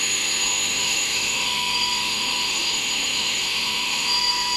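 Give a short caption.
Saker 3-in-1 cordless handheld mini vacuum cleaner running, a steady motor whine over a rush of sucked air.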